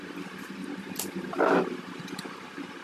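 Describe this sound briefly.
Workbench handling noise: small clicks and taps as hands pick up and handle an adhesive tube.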